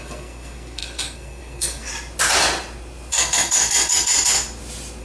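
Gas hob's electric spark igniter clicking rapidly, about eight clicks in a little over a second, to light a burner under a saucepan. A short clatter comes just before the clicks.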